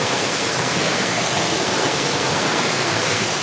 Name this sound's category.
Soundscapes > Indoors